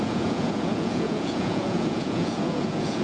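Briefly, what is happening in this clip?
Steady cockpit noise of a Boeing 737 Classic in flight on approach: a continuous, even rushing of airflow and engines, deepest in the low range.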